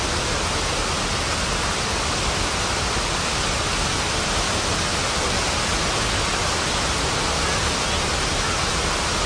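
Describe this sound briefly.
Water spilling over a low dam spillway and crashing onto the rocks below, a steady, even rush of falling water.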